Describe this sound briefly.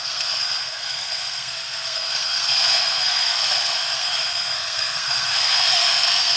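Motorcycle on the move, its running and road noise picked up through a bike-mounted camera as a steady mechanical rattle and hiss.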